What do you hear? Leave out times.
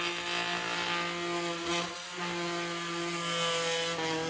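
Corded oscillating multi-tool running at a steady pitch as its plunge blade cuts into drywall.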